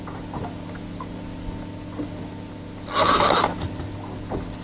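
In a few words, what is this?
fishing reel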